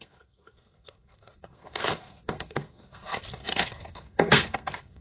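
Thin cardboard packaging box being opened and handled: a few faint ticks, then a series of loud papery scrapes and rustles as the flap is pulled and a mini fan is slid out, the loudest about four and a half seconds in.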